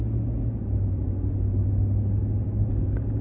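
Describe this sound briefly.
Car engine and road rumble heard from inside the cabin as the car pulls away from a standstill. The engine note climbs and drops back several times as it gets under way.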